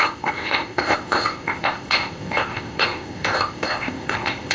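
Steel spoon scraping and tapping against a small tadka pan, knocking the fried onion tempering out onto batter: a run of light metallic clinks, about three a second.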